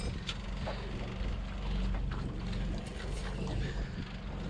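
Boat's outboard motor running at trolling speed: a steady low hum.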